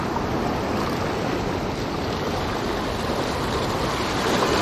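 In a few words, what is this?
ocean waves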